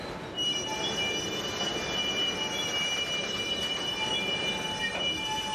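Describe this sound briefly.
Covered hopper cars of a freight train rolling past, their wheels squealing against the rails in steady high-pitched tones over the continuous rumble of the train.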